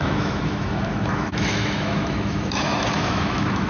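Badminton rackets striking a shuttlecock during a doubles rally, a few sharp hits with the shuttle going back and forth.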